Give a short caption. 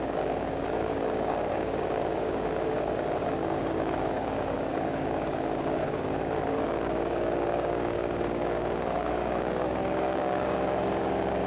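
Airboat engine and propeller running loud and steady underway.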